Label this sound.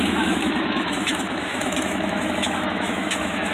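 motorcycle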